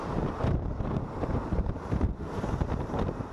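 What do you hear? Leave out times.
Wind buffeting the microphone while riding a 125cc Yamaha XMAX scooter, mixed with road noise.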